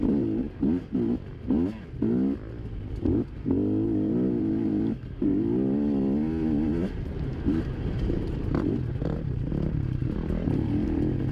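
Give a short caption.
Dirt bike engine revving up and down over and over as it is ridden hard along a rough dirt track, with a few short knocks from the bumps.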